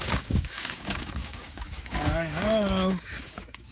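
Cardboard boxes and plastic-wrapped fireworks packs being shifted and rummaged through by hand, a run of sharp knocks and crinkling rustles, with a short drawn-out vocal 'uhh' about two seconds in.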